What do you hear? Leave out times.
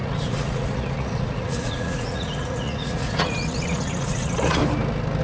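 Steady low rumble of a heavy vehicle's engine running.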